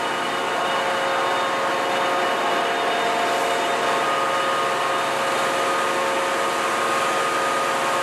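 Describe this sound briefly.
Class 68 diesel-electric locomotive's Caterpillar V16 engine running at a standstill: a steady hum with several held tones.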